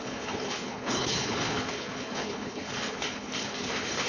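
Thin Bible pages being leafed through and rustled, with light handling clicks, the loudest about a second in, as the book is turned to 2 Thessalonians.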